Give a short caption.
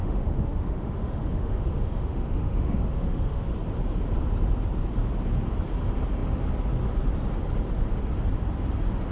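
Steady road traffic noise with a deep low rumble.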